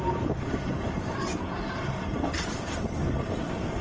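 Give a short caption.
Volks Electric Railway car running along the track, heard from an open-sided car: a steady rumble and clatter of wheels on rail.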